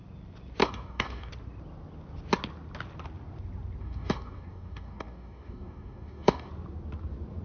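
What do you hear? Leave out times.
Tennis serves.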